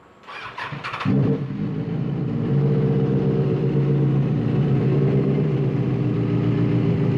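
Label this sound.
motorcycle engine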